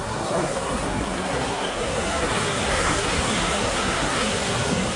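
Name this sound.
ocean surf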